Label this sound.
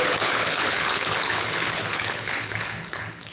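applause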